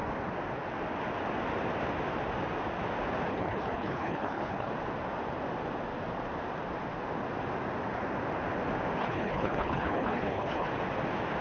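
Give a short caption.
Surf breaking and washing onto a sandy beach.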